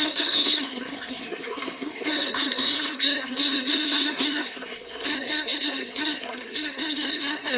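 Shallow canal water sloshing and splashing as a man wades and sweeps an electrofishing probe through it. The splashing comes and goes in bursts of about a second, under a steady hum that cuts in and out several times.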